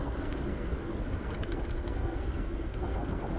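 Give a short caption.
Car driving: a steady deep road rumble under wind noise on the microphone.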